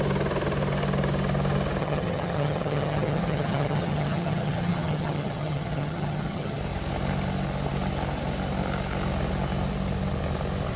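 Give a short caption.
Boeing AH-64E Apache Guardian attack helicopter flying low and close: steady beat of the main rotor over the whine of its twin turboshaft engines.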